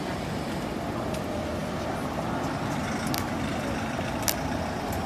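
Steady low rumble of background noise, with a couple of sharp clicks about three and a half and four and a half seconds in.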